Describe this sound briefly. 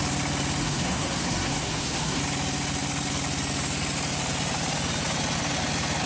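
Band sawmill running steadily as its blade cuts lengthwise through a large log: a continuous machine hum and drone.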